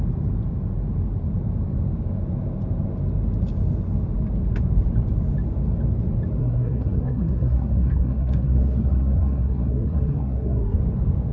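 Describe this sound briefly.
Car driving in city traffic, heard from inside.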